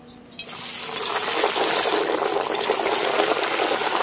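Two breadcrumb-coated loitta (Bombay duck) fish fry pieces going into hot oil in a metal kadai: the oil breaks into a steady, dense sizzle of deep frying, building up about half a second in and holding.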